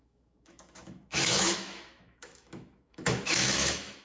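DeWalt cordless impact wrench running a bolt into the stand's metal frame in two short runs: one about a second in, and a longer one near the end.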